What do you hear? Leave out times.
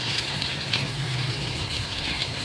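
Wontons and a chicken drumstick deep-frying in a pan of hot oil: a steady sizzle with frequent small crackles and pops.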